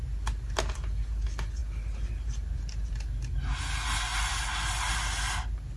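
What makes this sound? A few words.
air blowing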